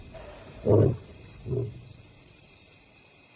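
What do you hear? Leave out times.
Lions calling.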